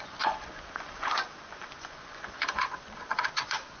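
Light, irregular clicks and knocks of metal parts and tools being handled during engine work, with a quick run of several clicks a little after three seconds in.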